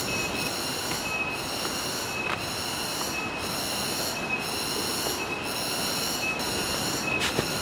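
Jungle cicada chorus: a high buzzing drone that pulses about once a second, over a steady hiss.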